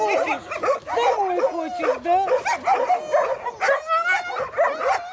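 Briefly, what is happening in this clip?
Several dogs whining and yowling, drawn-out calls that slide up and down in pitch and overlap one another, with a few short yips. It is the vocal 'talking' of excited dogs; one is called really talkative.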